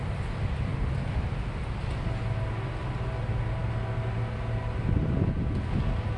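A steady low engine hum, with a few faint steady tones above it.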